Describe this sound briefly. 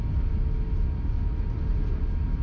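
Cabin noise of an Airbus A350-900 taxiing with its Rolls-Royce Trent XWB engines at idle: a steady low rumble with a steady whine. Faint ticks now and then.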